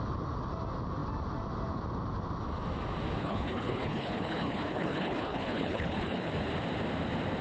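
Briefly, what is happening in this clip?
Steady wind rush and engine drone of an Aeroprakt A22 Foxbat light plane in flight, picked up by a wing-mounted camera.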